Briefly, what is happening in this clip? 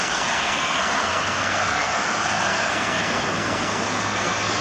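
Steady noise of freeway traffic passing below.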